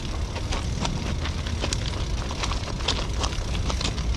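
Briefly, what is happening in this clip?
Intermodal freight train's double-stack well cars rolling past on the rails: a steady low rumble with frequent sharp clicks and clanks from the wheels and car connections.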